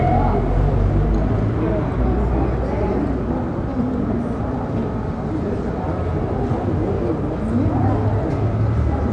Calçadão de Londrina: Obras no feriado - Obras no feriado / Works on Holiday
Panorama sonoro: trabalhadores reformavam a calçada de uma agência bancária no feriado do Dia do Trabalho. Dentre as ferramentas utilizadas, destacava-se um maçarico. Todas as lojas estavam fechadas e algumas pessoas passavam próximas ao local, passeavam com cachorros ou conversavam em frente às portarias de edifícios vizinhos.
Sound panorama:
Workers rested the sidewalk of a bank branch on the Labor Day holiday. Among the tools used, it was highlighted a torch. All the stores were closed and some people passed by, walked dogs, or chatted in front of the offices of neighboring buildings.